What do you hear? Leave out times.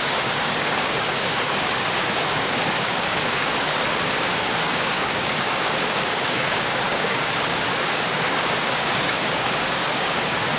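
Small stream rapids rushing and splashing over rocks: a steady, even rush of water that does not change.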